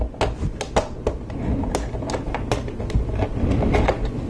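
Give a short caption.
Plastic Lego Technic parts clicking and snapping as a long beam is pressed onto the pins of a gearbox assembly.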